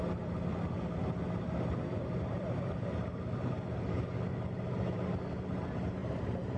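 Vintage tractor's diesel engine running steadily at low revs, a constant low drone with no revving.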